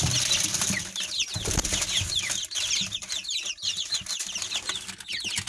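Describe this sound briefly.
A brooder full of young, partly feathered chicks peeping constantly, many short falling peeps overlapping, with wings flapping and scuffling among them.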